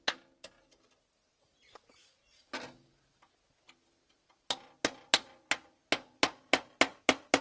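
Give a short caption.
Claw hammer striking a thin metal sheet to fold it tightly around a wooden spout.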